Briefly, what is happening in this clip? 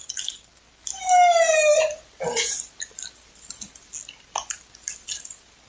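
A dog licking and mouthing at a sausage.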